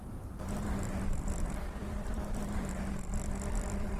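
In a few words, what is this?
car engine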